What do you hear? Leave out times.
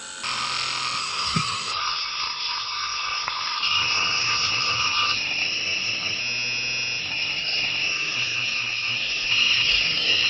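Home-made brushed DC motor with a copper-wound armature, running on four AA cells (4.8 V), spinning with a steady high-pitched whine and buzz.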